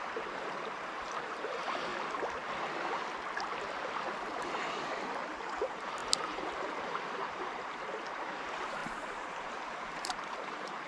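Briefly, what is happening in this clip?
Small river running, a steady rush of flowing water.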